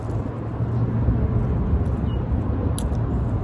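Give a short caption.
Steady low engine rumble of nearby road traffic, with a few faint clicks.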